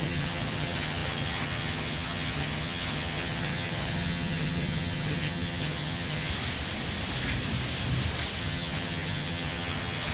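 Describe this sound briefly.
Steady rain falling, a constant hiss, with a few low rumbles now and then.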